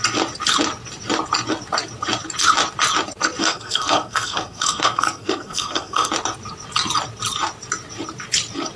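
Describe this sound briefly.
Close-up eating sounds: crisp crunches and chewing of crispy fried chicken, many irregular crunches in quick succession.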